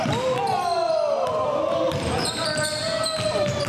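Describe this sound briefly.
Indoor basketball game sounds on a gym floor: a ball bouncing on hardwood, frequent short high squeaks of sneakers, and players shouting, all reverberating in the gymnasium.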